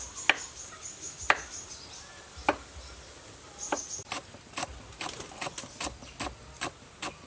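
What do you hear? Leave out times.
Knife chopping vegetables on a wooden cutting board.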